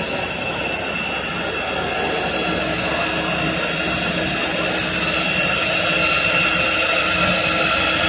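CNC turn-mill lathe running as it machines a steel shaft: a steady machine drone with several steady high whines held throughout.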